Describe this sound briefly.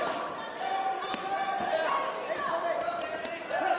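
Men's voices shouting almost continuously, over several short, sharp thuds of gloved punches and kicks landing in a kickboxing exchange.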